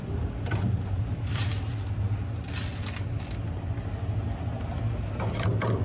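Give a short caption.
Screwdriver and hands working at the screw terminals and wiring of an air conditioner's outdoor control box while the crankcase heater is disconnected. A few light clicks come early.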